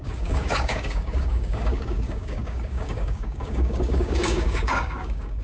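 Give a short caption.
Objects in a room rattling and clattering as the building shakes in an earthquake, over a steady low rumble.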